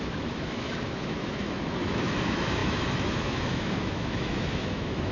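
Rough sea surging and breaking against the rocks, a steady rushing wash that grows a little louder in the middle.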